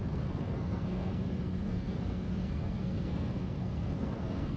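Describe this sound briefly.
Small outboard motor on an aluminium skiff running steadily at speed, with wind buffeting the microphone.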